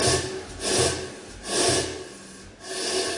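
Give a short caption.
Self-contained air power hammer running with its ram held up.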